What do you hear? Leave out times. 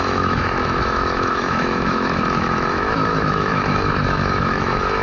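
Small two-stroke motorized-bicycle engine fitted with a speed carburetor running under throttle, its pitch rising and falling repeatedly as the revs change.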